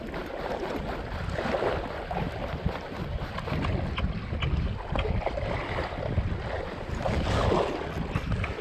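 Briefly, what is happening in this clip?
Wind buffeting the microphone over a steady rush of water.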